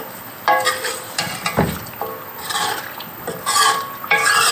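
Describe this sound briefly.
Steel spoon stirring chicken curry in a metal pot, with repeated scrapes and knocks against the pot, each leaving a short metallic ring, over the faint sound of the masala frying.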